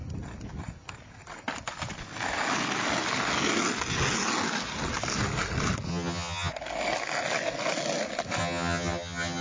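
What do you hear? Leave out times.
Skateboard wheels rolling on asphalt, with clacks and knocks from the board.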